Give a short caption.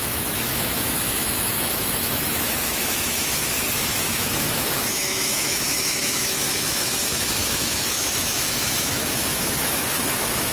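Sandblaster nozzle hissing steadily as grit is blasted onto a rusted excavator hydraulic cylinder rod, stripping the rust so the rod can be repainted. The hiss shifts in tone a few times as the blast moves.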